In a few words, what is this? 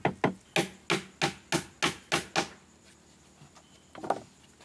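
wood chopping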